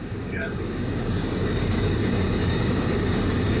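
Compact track loader running a hydraulic brush cutter as it mows down standing corn, a steady machine drone that grows gradually louder.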